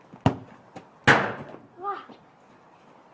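A football is kicked with a sharp thud, then under a second later a louder bang with a short ringing decay as the ball strikes something hard.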